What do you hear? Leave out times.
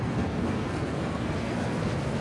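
Freight train of enclosed autorack cars rolling past.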